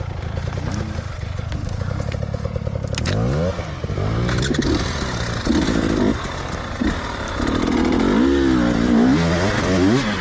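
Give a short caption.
Two-stroke enduro dirt bike engine revving up and down over and over as it is ridden off-road.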